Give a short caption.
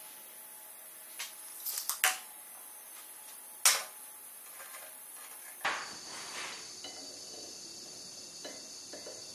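Heavy steel pieces clanking and knocking against each other a few times.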